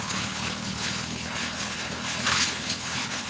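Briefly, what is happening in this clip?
International 414 tractor engine idling with a fast ticking.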